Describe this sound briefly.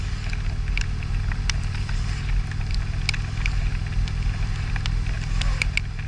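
Touring motorcycle riding at speed in heavy rain: a steady low rumble of engine and wind on the microphone, with raindrops ticking sharply and irregularly on the camera.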